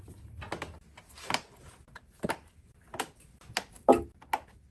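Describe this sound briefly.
Irregular light clicks and knocks of hand tools and small parts being handled during motorcycle assembly work.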